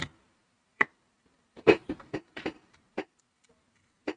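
Sharp, scattered plastic clicks and taps as plastic pry cards are worked along the edge of a laptop display panel, prying it apart from its back cover. Single clicks come about a second apart, with a quick run of several clicks in the middle, the loudest of them about one and a half seconds in.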